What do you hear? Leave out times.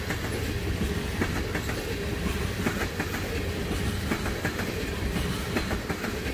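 Norfolk Southern freight train of tank cars and covered hoppers rolling past, its wheels clattering over the rail joints in a steady repeating clickety-clack.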